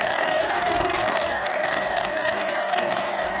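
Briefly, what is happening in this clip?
Cagiva Elefant 600 motorcycle's engine running steadily while riding, heard from a camera mounted on the bike.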